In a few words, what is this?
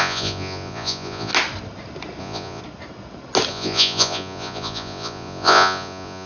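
plastic bag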